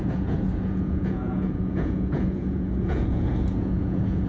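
Inside a moving electric suburban train: a steady running rumble and hum, with the wheels clacking several times over rail joints and points.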